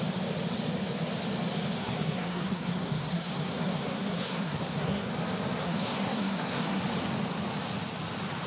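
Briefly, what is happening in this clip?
Marine One, a Sikorsky VH-3 Sea King helicopter, running on the ground with its rotors turning: steady rotor noise under a high, even turbine whine.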